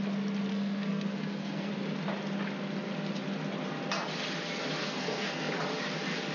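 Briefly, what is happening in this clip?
Food deep-frying in a commercial fryer.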